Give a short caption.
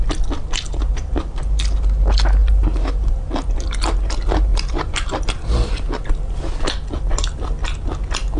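Close-miked person chewing and biting seafood such as baby octopus, with many quick wet smacks and crunchy clicks in an irregular stream. A steady low hum runs underneath.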